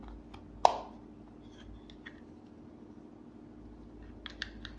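Plastic TV remote control being handled and its battery cover slid open: one sharp click about half a second in, then a quick run of small plastic clicks near the end.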